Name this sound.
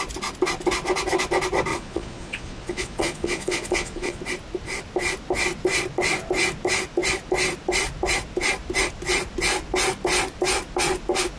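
pencil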